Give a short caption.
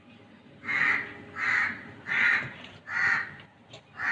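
Crows cawing over and over.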